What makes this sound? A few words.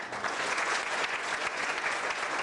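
applause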